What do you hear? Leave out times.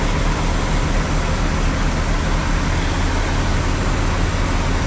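Semi truck's diesel engine running steadily with a low hum while the raised dump trailer bed is being lowered.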